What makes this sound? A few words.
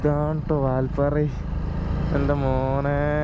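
motorcycle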